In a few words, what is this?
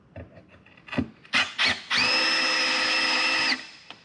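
cordless drill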